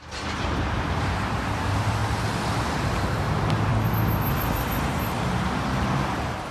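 Road traffic noise, a steady hiss over a low, uneven rumble of car engines, fading in just after the start and out near the end.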